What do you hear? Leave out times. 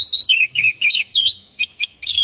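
Orange-headed thrush singing in full voice.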